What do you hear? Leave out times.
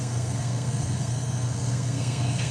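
Steady low hum of the fishing boat's machinery, with faint splashing, dripping and a few light knocks as a prawn pot is winched up out of the water on a line and reaches the rail.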